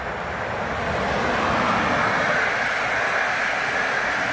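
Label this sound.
train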